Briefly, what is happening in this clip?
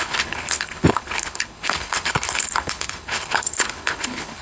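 Hand-cranked antique wooden pepper grinder crushing whole mixed peppercorns: a long run of irregular crunching and cracking as the crank turns.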